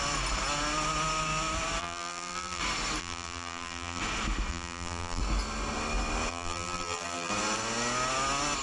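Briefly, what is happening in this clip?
Single-cylinder 125cc two-stroke Junior Max kart engine at race pace, heard from on board the kart.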